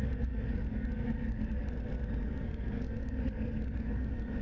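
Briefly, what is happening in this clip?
Steady, loud drone of a John Deere S680 combine heard from inside its cab: the engine and the threshing and harvesting machinery running under load while it harvests corn.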